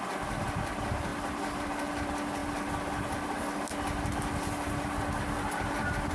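Steady background noise with a low, even hum that comes in about half a second in, and a single sharp click about three and a half seconds in.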